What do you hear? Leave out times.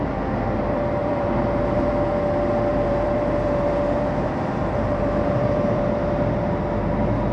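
SKJ450 pellet mill line running steadily, with its electric motors, belt conveyor and pellet mill working together. A constant mechanical din with one clear steady hum held above it.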